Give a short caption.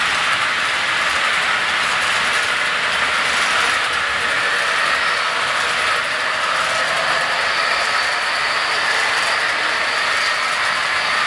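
HO scale model double-stack container train rolling past, a steady running noise of wheels on the track with faint regular clicking.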